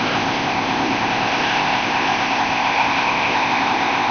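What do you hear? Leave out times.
Airbus A320 airliner's twin jet engines running at taxi power: a steady rushing hum with a faint high whine.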